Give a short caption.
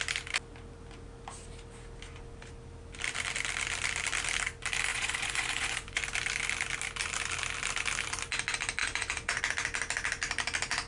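Typing on a GamaKay K61 Pro gasket-mount 60% mechanical keyboard with Gateron Yellow linear switches: a fast, continuous run of key clacks.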